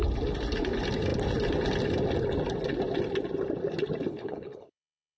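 Muffled underwater rushing and bubbling from a scuba diver's exhaled bubbles, with scattered small clicks. It fades and stops just before the end.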